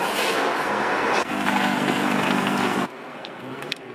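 City street traffic noise. A steady rush of vehicles changes abruptly about one and a half seconds in to a steadier hum with a low drone, then drops quieter near the end.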